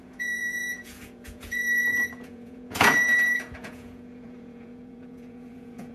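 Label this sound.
microwave oven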